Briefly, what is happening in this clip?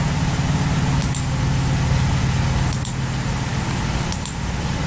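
Three pairs of quick clicks from computer input, most likely a mouse or keyboard, spaced out over a steady low background hum.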